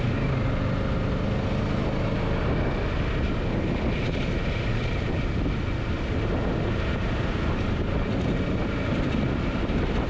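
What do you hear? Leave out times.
Kawasaki Ninja 650's parallel-twin engine running at low road speed in heavy traffic, its note rising and falling gently with the throttle, under a steady rumble of wind and surrounding traffic.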